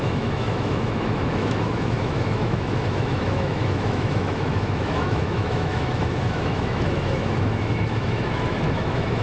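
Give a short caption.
Steady road noise inside a car's cabin at motorway speed on a rain-soaked road, a constant low rumble with tyre and spray hiss over it.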